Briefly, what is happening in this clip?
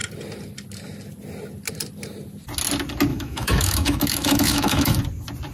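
Metal parts and hand tools clicking and clattering while a new sway bar end link is fitted to a truck's front suspension.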